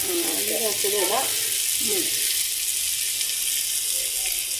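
Sliced onions, green chillies and curry leaves sizzling steadily as they sauté in coconut oil in a stainless steel wok.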